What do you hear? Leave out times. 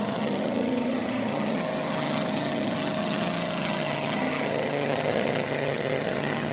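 Engine of a lifted Chevy mud truck on large tractor-tread tires revving as it churns through muddy water.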